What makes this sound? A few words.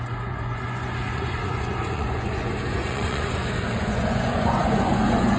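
vehicle engine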